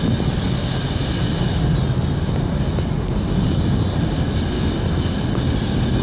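Outdoor field ambience: a steady low rumble with faint, steady high-pitched tones over it and a couple of faint clicks.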